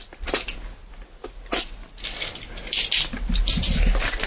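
Clear plastic packaging being handled and pulled open by hand: scattered sharp clicks and crinkles, busiest about three seconds in.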